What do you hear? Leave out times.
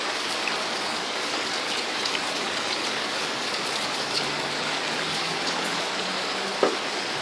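Heavy rain pouring steadily onto a grass yard, an even, dense hiss.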